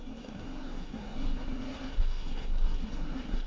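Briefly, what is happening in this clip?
Husqvarna TE250 dirt bike engine revving up and down under load as it climbs a rocky hill track.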